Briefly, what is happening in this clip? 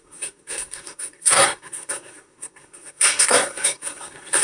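Shiny red metallic-foil gift wrapping crinkling and rustling in the hands as it is pulled open, in irregular crackly bursts.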